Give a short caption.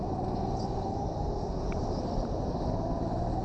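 Go-kart engine running under load, heard from the driver's seat, its pitch rising and falling with the throttle through the corners.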